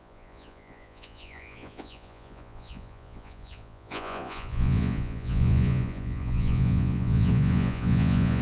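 Jaguar 240's 2.4-litre XK straight-six cranked and catching about three and a half seconds in, then blipped up and down about six times before settling toward an even idle, sounding sweet.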